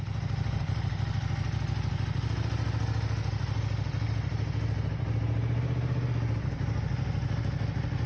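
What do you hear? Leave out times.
Ducati Panigale V2's 955 cc Superquadro L-twin idling steadily through its exhaust.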